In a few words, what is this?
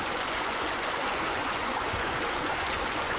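water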